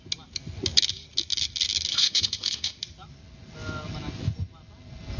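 Rustling and handling noise close to the microphone: quick runs of short, crisp scratchy strokes in the first half, with faint voices in the background.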